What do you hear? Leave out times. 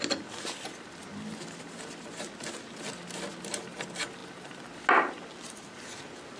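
Scattered metal clinks and knocks of hand tools and loose bolts being handled and set down on the floor while a Model A starter drive is unbolted.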